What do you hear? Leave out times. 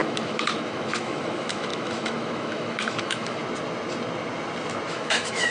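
Small screwdriver backing screws out of the underside of a Dell Latitude D430 laptop: scattered light clicks and taps of metal on the plastic case, over a steady low hum.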